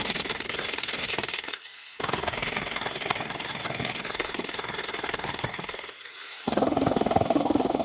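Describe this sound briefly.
Corded electric jackhammer breaking up a concrete sidewalk slab to reach a broken water line.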